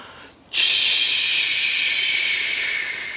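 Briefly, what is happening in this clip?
A woman imitating a steam train with her mouth.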